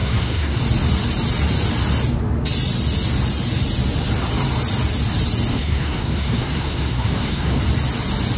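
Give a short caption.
Compressed-air paint spray gun hissing as it lays down a coat of sealer. It stops for several short pauses.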